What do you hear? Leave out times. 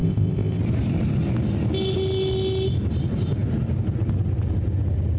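TVS Metro Plus 110cc single-cylinder motorcycle riding under a steady low rumble of engine and wind, the engine running on the last of its measured fuel and jerking.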